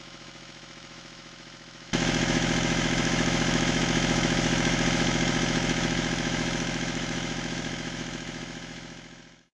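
Volvo Penta MD2003 three-cylinder marine diesel running steadily, on test after its raw water pump was resealed. The sound suddenly gets much louder about two seconds in, then fades away near the end.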